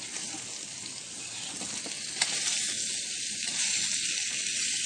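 Bacon and eggs frying in a skillet on a wood-burning tent stove: a steady sizzle, with a couple of sharp clicks early on and about two seconds in.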